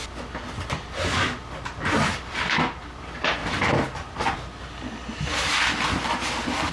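A large rolled paper scratch map being pulled from its cardboard tube and unrolled flat on a desk: irregular paper rustling and crinkling, with a few sharper crackles between about two and a half and four seconds in.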